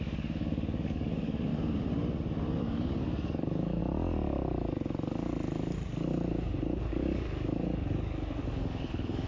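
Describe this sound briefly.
Enduro motorcycle engine running hard off-road, its pitch rising and falling over and over as it revs up and backs off.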